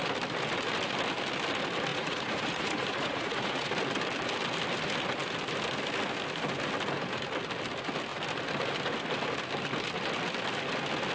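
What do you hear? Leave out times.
Steady rain falling, a dense, even patter of many drops.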